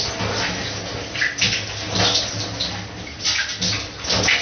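Running tap water being splashed onto the face in repeated handfuls over a bathroom basin: a cold-water rinse after a wet shave.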